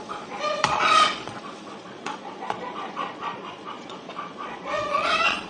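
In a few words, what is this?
chicken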